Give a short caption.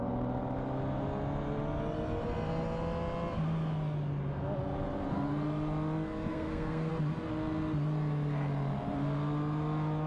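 Yamaha MT-09 SP's inline three-cylinder engine through an Arrow full exhaust system, heard from on board while riding.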